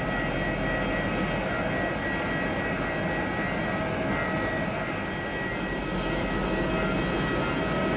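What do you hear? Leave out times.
Auxiliary power unit of a parked Airbus A321neo running: a steady jet whine with several high tones over a rushing noise.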